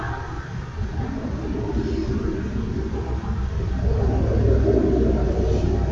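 A low rumble that grows a little louder in the second half.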